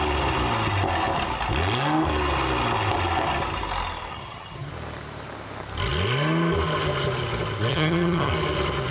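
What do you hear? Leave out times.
Mercedes-AMG GLC43's twin-turbo V6 being free-revved through a Fi Exhaust valvetronic catback with catless downpipes, exhaust valves open.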